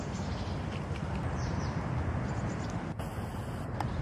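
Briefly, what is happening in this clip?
Outdoor ambience.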